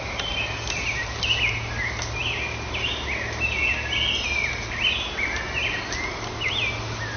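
A songbird singing a continuous string of short whistled phrases over a faint steady low hum, with a brief rustling noise near the end.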